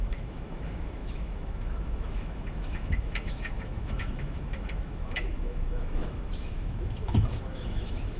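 Scattered light clicks and taps of the plastic engine undertray being handled and pushed into place from below, with a duller knock near the end, over a low steady rumble.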